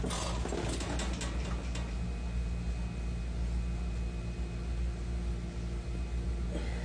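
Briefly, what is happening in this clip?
Steady low hum in a small room.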